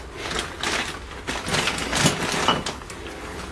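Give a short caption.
Ratchet wrench clicking as it turns a bolt on the rear brake caliper.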